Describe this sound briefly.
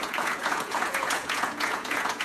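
A small crowd applauding, many hands clapping steadily, with faint voices underneath.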